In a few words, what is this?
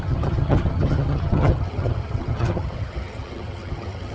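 ocean waves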